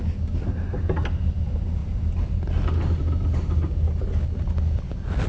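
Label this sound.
hum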